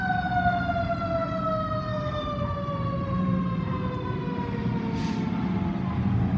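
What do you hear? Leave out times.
Fire engine's siren winding down.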